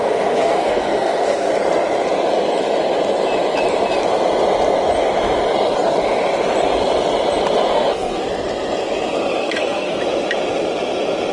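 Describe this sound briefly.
Canister camp stove burner running steadily under a skillet of morel mushrooms frying in butter.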